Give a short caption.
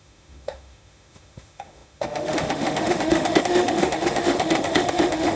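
Domestic electric sewing machine running steadily, stitching through denim with rapid, even needle strokes.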